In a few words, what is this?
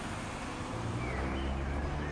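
van engine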